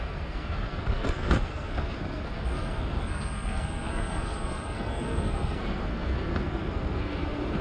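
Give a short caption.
Wind rushing over the microphone of a camera on a moving gravel bike, a steady noise heaviest in the low end.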